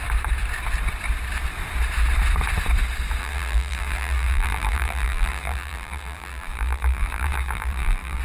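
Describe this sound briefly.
Low rumble of a vehicle driving along a rough dirt road, with scattered knocks and rattles from the bumps.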